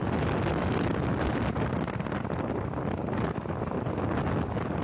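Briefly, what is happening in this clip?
Wind rushing over the microphone on a moving motorcycle: a loud, steady rush, with the bike and road noise mixed in underneath.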